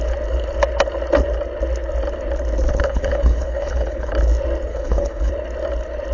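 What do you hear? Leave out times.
Mountain bike ridden fast along a bumpy dirt trail, heard from a camera mounted on the bike: a steady low rumble with frequent rattles and knocks as the wheels jolt over roots and bumps.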